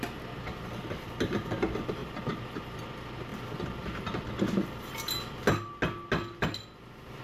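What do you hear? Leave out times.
Steel exhaust pipe handled in a bench vise: scattered metal-on-metal clinks and knocks.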